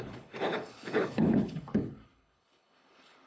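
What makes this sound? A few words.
tool handling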